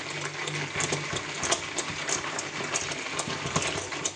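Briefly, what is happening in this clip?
Electric stick (immersion) blender running steadily in a plastic bucket of raw soap batter made from lard, sunflower oil and lye, mixing in the freshly added dishwashing liquid.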